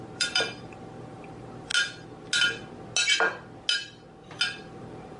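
A metal spoon clinks against ceramic as carrot chunks are scraped out of a baking dish into a slow cooker. There are about ten sharp, ringing clinks in irregular clusters, and they stop about four and a half seconds in.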